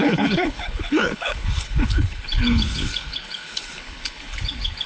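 A rapid, even series of short high chirps, several a second, from a small animal, continuing throughout. A short burst of voice at the start is the loudest sound, with a low rumble in the middle.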